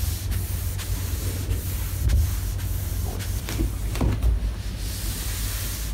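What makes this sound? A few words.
floor mop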